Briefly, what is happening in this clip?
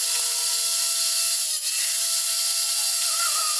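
Electric power saws cutting plywood: a steady high motor whine that dips briefly in pitch several times as the blade takes the load of the cut.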